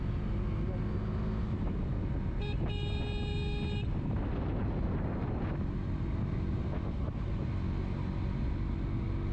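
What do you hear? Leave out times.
Motorcycle engine running on the move with heavy wind rush on the microphone.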